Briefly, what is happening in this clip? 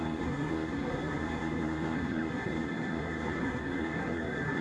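Cabin noise of an Airbus A320 in flight, heard from inside the cabin: a steady rush of air and jet engine noise with several steady humming tones.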